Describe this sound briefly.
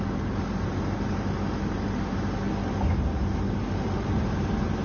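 Heavy diesel engine running steadily with a constant low hum.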